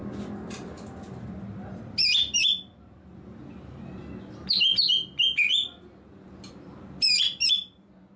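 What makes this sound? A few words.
leafbird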